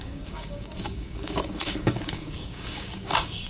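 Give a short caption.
Glossy slime being kneaded, folded and pressed by hand, giving irregular sharp pops and clicks.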